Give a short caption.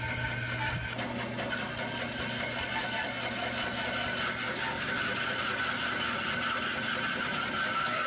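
Band saw running and cutting through a bark-covered log: a steady machine drone with a low hum and higher steady tones over a noisy hiss.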